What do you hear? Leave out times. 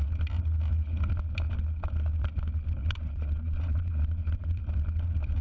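Wind buffeting a handlebar-mounted action camera on a mountain bike ridden over a rough dirt and stone track: a loud, steady low rumble.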